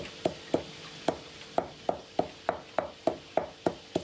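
Stone pestle pounding chili paste and spices in a heavy stone mortar: a steady run of dull thuds, about three a second.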